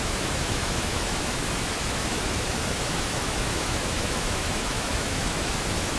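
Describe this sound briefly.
Pink noise test signal: a steady, even hiss across the whole audible range. It is played as a calibration reference for setting the playback level to 60 dB before the fan recordings.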